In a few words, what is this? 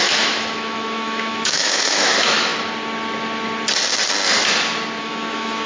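welder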